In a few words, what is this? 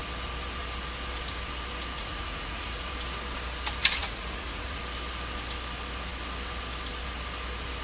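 computer mouse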